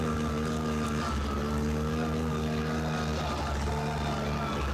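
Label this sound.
ATV engine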